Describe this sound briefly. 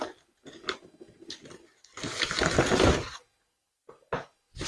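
Cardboard box and plastic wrapping being handled as a new stainless steel pot is unpacked: irregular rustling, crinkling and light knocks.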